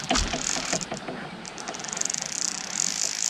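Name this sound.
fly reel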